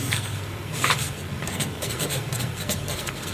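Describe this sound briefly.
Pen writing on lined notebook paper: faint, soft scratching of the strokes as words are written out, with a faint low hum behind.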